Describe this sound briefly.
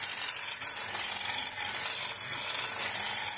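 Skew chisel cutting a spinning wooden walking-stick blank on a wood lathe, a steady hiss of shavings being sheared off, over the lathe's low steady hum.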